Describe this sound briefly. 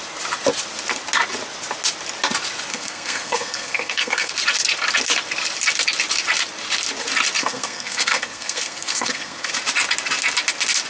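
A parcel wrapped in plastic packing tape being handled and turned over on a paper-covered table: irregular crinkling and rustling, with many light taps and clicks.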